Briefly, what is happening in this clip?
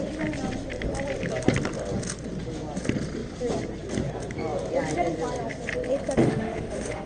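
Background chatter of many voices in a room, with fast light clicking of a 3x3 speed cube being turned.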